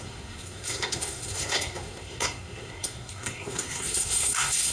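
Scattered metallic clicks and clinks as brewing hoses are fitted onto the valves and fittings of stainless brewing kettles and a pump. There are irregular small knocks, with a sharper click near the end.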